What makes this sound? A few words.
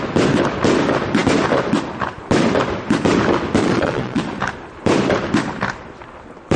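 fireworks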